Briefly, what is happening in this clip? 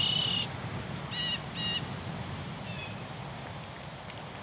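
Small birds chirping in short, high calls over a steady outdoor background hum.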